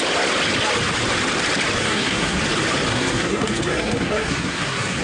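Miniature railway train running along the track, heard from a passenger car: a steady, even rushing rumble.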